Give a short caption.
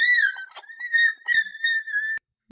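Two high-pitched cries: a short one.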